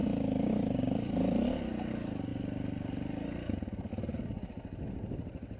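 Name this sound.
dirt bike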